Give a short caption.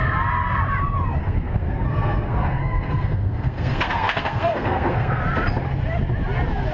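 Big Thunder Mountain Railroad mine-train roller coaster running along its track with a steady low rumble, while riders let out long rising-and-falling screams and whoops over it.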